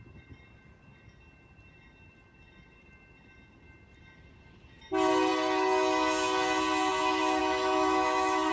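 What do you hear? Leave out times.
BNSF diesel locomotive's multi-chime air horn sounding the grade-crossing signal as the train approaches.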